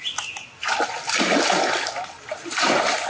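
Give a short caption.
Young monkeys splashing in a shallow pool of water.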